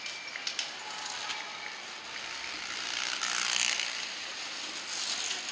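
Handbikes rolling over cobblestones amid street noise. The rumble of the tyres swells as one passes close about three and a half seconds in, and again a little after five seconds.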